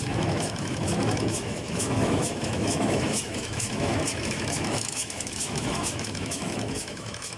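Fendt 310 tractor's diesel engine running steadily, with light crisp ticks over it.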